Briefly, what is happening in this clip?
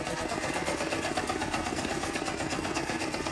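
Kubota KNDR90 diesel engine of a riding tiller running with a rapid, even knock.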